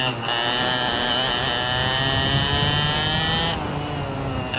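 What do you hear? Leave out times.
A vehicle engine running, its pitch rising and falling over and over as the revs go up and down.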